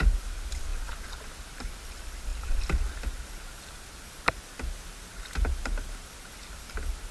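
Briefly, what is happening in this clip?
Kayak paddling: irregular sharp knocks and splashes of the paddles in the water and against the boat, about eight in all, over a low wind rumble on the microphone.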